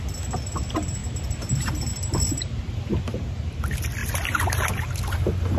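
A small crappie being reeled in on a light rod: faint clicks and knocks over a low steady hum, with a stretch of splashing from about three and a half seconds in as the fish is brought to the surface and swung up to the boat.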